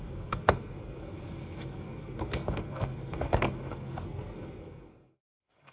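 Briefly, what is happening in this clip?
Desk handling sounds from a plastic pencil case and a spiral sketchbook.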